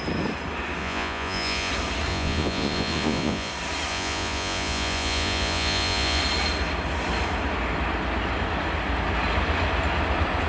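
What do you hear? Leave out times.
Class 67 diesel locomotive running as it draws its coaches slowly in and passes close, its engine hum growing steadily louder.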